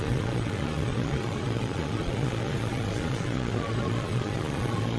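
Steady low hum with a faint even hiss underneath: room tone with nothing else happening.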